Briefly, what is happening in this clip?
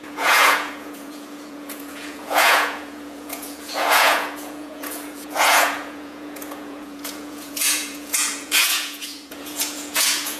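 Small magnetic balls clicking and snapping together as rows of them are set down and pressed into place on a table.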